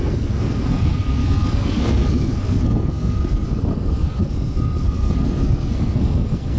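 Wind buffeting the microphone: a loud, uneven low rumble, with a faint steady whine that fades near the end.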